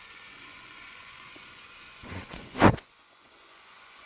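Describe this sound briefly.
Jouef model diesel locomotive running on its track with a train of goods wagons.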